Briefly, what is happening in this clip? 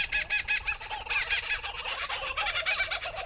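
Young birds calling in a dense, rapid chatter of high cheeps.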